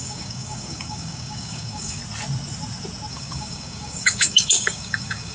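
A quick run of five sharp, high chirps a little past the middle, then three fainter ones, over a steady high insect drone.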